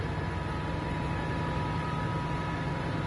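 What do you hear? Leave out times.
British Rail Class 66 diesel-electric locomotive and its train of container wagons rolling past at close range.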